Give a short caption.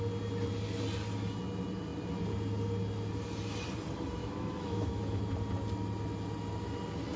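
Diesel engine of a Cat 305.5E2 mini excavator running steadily while it digs, with a brief hissing swell a few times.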